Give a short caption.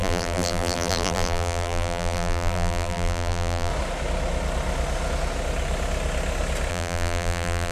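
Compact excavator's diesel engine running steadily with its hydraulics working as it carries and lowers a boulder of about 1,500–2,000 pounds, a load at the limit of the machine's lifting capacity.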